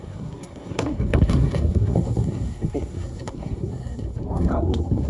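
Wind buffeting the microphone over sea water sloshing against the boat's side, with a few sharp splashes or knocks about a second in and a short call from a voice near the end.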